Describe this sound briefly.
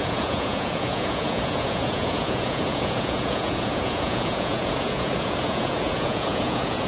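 Waterfall and river water rushing steadily over rock ledges into a pool, an even, unbroken roar of falling water.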